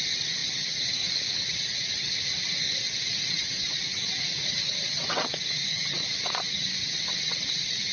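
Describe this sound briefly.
Chorus of insects droning steadily at a high pitch without a break.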